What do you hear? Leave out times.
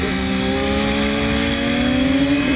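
Sport motorcycle engine at speed on track, its pitch climbing and falling with the throttle and stepping at gear changes, over a steady rush of wind on the onboard microphone.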